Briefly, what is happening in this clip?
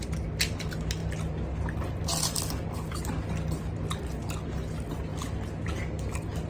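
Crisp gol gappa (pani puri) shells cracking as fingers poke holes in them.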